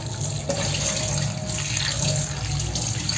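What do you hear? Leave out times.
Tap water pouring into a steel bowl over raw green bananas being washed by hand.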